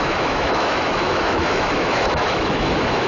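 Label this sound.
wind noise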